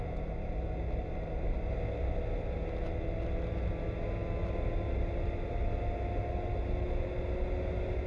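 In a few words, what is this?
car engine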